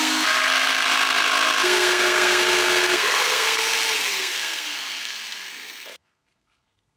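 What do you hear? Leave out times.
Electric jigsaw with a fine-tooth blade cutting PVC pipe: a steady motor whine over the rasp of the blade.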